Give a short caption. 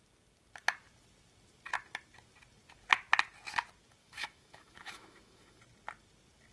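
Small cardboard chewing-gum prank toy being handled.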